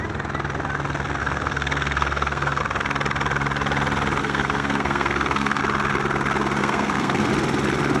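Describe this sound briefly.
Helicopter rotor and turbine noise: one helicopter fades away as it leaves.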